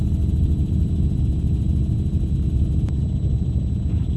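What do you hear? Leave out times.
Helicopter rotor and engine heard from inside the cabin: a steady low rumble with no let-up.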